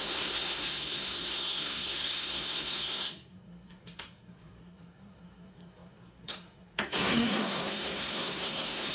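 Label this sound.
cordless ratchet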